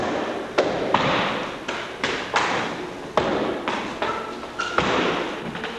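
A performer's foot stamps and body slaps during a Northern Shaolin kung fu form: about ten sharp thuds and slaps at an uneven rhythm, each trailing off in a hissy ring.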